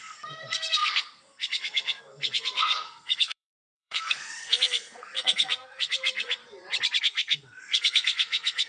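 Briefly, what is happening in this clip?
Tame myna calling.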